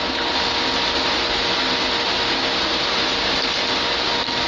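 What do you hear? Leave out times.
Steady low room hum while a man drinks soda from a plastic bottle.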